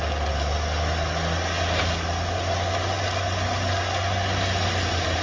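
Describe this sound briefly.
Tigercat M726E forestry mulcher's diesel engine running steadily.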